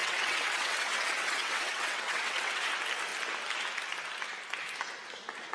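Audience applauding, dying away over the last few seconds into a few scattered claps.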